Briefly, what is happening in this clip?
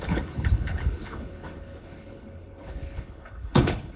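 A front door is worked.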